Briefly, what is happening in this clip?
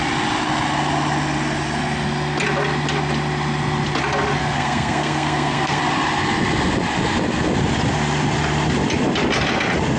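CAT 304.5 mini excavator's diesel engine running under working load as the boom swings and the arm and bucket are worked, its steady hum dropping out and coming back several times.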